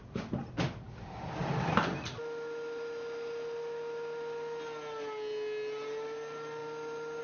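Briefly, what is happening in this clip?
Jigsaw cutting a curved end into an old wooden board, first in a string of short stop-start bursts.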